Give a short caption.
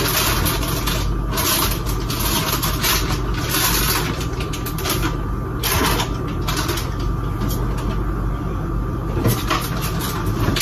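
Kitchen handling sounds: a few sharp knocks and clicks as items and containers are set down or opened, with rustling of packaging in between, over a faint steady hum.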